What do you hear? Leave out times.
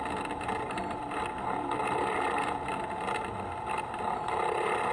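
Engine of a slow-moving vehicle running steadily at low speed.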